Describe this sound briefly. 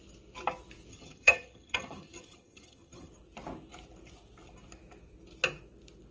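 Wooden spatula stirring diced onion and tomato in a pan, with about six scattered knocks and scrapes of the spatula against the pan.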